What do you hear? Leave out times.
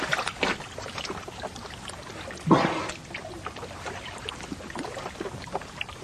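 Seawater sloshing and splashing inside a rock crevice.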